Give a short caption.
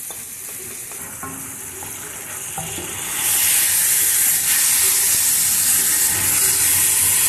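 Sliced fresh mushrooms and garlic frying in butter and olive oil in a cast-iron skillet, a steady sizzle, with the scrape of a wooden spatula stirring them.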